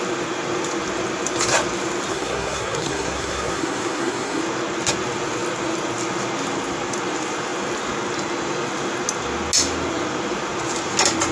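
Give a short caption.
Steady mechanical hum with a held tone throughout.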